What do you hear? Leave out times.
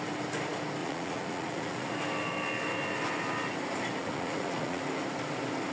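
CNC router spindle milling a metal die block with a small end mill: a steady cutting noise over a constant spindle tone.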